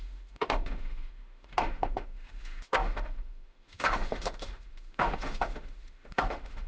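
Hollow bamboo poles set down one after another onto a bamboo-slat platform floor: about six loud wooden knocks, roughly one a second, each ringing briefly.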